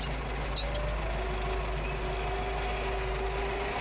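Tractor diesel engine running steadily while driving over rough ground, heard from inside the cab, with a faint whine over the engine note.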